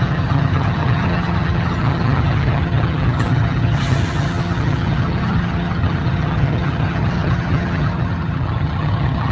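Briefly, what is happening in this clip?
Scania 164L's V8 diesel engine running at low revs as the tractor unit rolls slowly past, its deep note swelling and easing.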